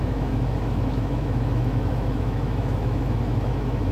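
Egg rolls shallow-frying in oil in a nonstick pan: a steady sizzle over a low, even hum.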